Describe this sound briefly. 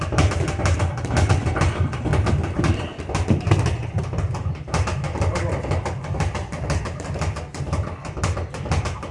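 Boxing gym noise during sparring: a dense, continuous clatter of quick knocks and thuds from gloves and feet, over a steady low rumble.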